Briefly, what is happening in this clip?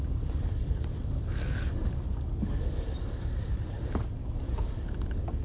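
Steady low rumble of wind and water around a small fishing boat on open water, with no distinct events.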